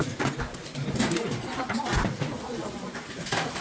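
Clinks and knocks of stainless steel bowls and utensils being handled on a restaurant table, with a heavier knock about two seconds in, amid low voices.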